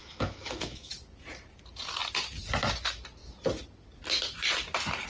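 A small paper advent-calendar packet being opened by hand: irregular crinkling and tearing of paper, with a few louder rips about halfway and near the end.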